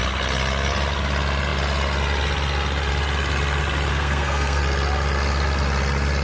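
Massey Ferguson 185 tractor's four-cylinder diesel engine running loud and steady under heavy load as it strains to pull a trailer of rice sacks up a muddy bank, struggling to make the climb. A few short knocks come just before the engine note settles in.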